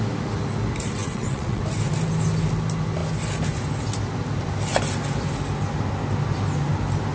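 Steady low machine hum with a few faint clicks, one sharper click about five seconds in.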